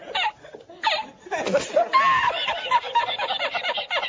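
A man laughing hard. The laugh starts choppy and then builds, about one and a half seconds in, into a long, high-pitched laugh that breaks rapidly and rhythmically.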